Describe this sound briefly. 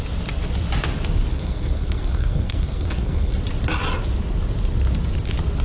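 Melted chocolate mixture being folded into whipped egg whites in a stainless-steel bowl with a spatula and a wire whisk: continuous soft stirring and scraping, with a few sharper scrapes against the bowl.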